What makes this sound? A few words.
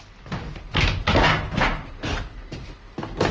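control console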